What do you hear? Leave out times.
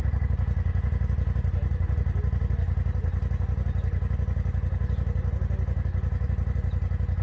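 2020 Polaris RZR XP4 Turbo's turbocharged twin-cylinder engine idling through a freshly fitted Gibson Performance dual exhaust.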